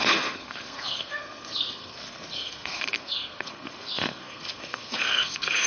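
Brief rustling noises, loudest near the end, with faint bird chirps in the background.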